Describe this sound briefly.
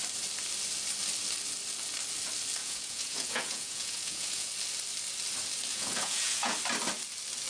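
Cubes of pork belly sizzling steadily in hot fat in a nonstick frying pan.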